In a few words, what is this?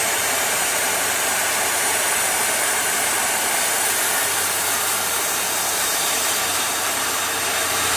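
circular saw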